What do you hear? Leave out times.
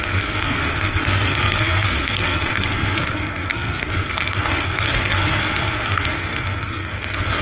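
Skis running over snow with wind rushing past a helmet-mounted camera: a steady hiss over a low rumble.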